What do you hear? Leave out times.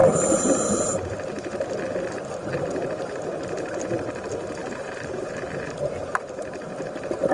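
Scuba diver's regulator heard underwater.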